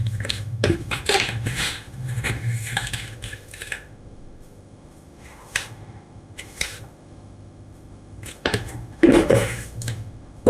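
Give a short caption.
A spoon and a wooden spatula clinking and scraping against a steel kadai and a salt container while salt is spooned into the dal.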